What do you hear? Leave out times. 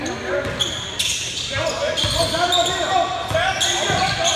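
A basketball bouncing on a hardwood gym court during live play, with many short knocks echoing in the large hall, over the voices of players and spectators.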